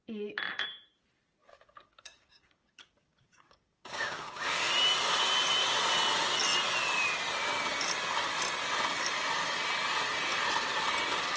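Electric hand mixer with twin wire beaters switched on about four seconds in, beating whipped cream mixed with coffee: a steady motor whine that jumps up in pitch at start-up, settles slightly lower, then winds down near the end. A few brief handling noises come before it.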